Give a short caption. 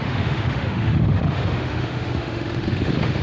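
Wind rushing over a phone microphone while riding a bicycle.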